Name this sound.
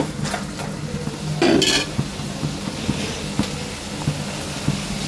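stirring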